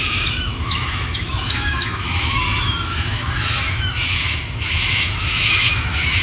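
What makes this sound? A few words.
chough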